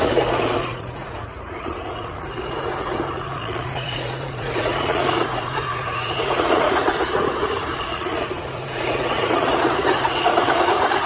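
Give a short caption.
Battery-powered BOIFUN four-wheel-drive RC truck driving over dirt.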